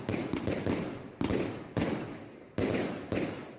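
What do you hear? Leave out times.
A fireworks cake firing.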